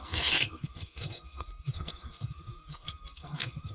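Small plastic model kit parts handled on a table: a short scraping rustle about half a second in, faint scattered clicks, and one sharp plastic click near the end.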